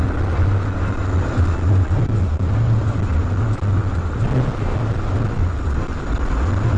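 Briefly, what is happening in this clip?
Wind buffeting the microphone and road noise from a mobility scooter riding along a paved road: a loud, steady low rumble that swells and eases.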